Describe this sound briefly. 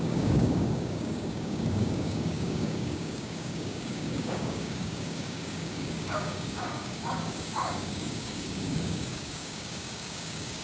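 Heavy downpour of rain hissing steadily, with thunder rumbling low.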